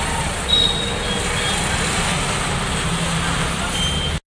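Small hatchback's engine running as the car pulls slowly away, over a steady street-noise rumble, with a brief high-pitched beep about a second in.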